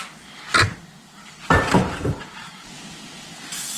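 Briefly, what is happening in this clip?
A wooden board being handled on a workbench: a few dull knocks as it is set down.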